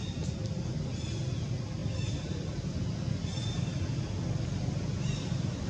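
Steady low rumble of outdoor background noise, with faint short high chirps repeating about once a second.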